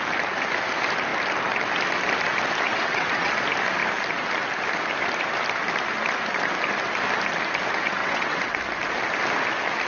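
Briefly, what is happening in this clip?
Audience applauding steadily.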